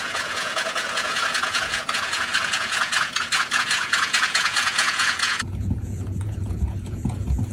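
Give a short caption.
Hot strawberry milk trickling steadily through a mesh strainer onto chopped white chocolate in a glass bowl.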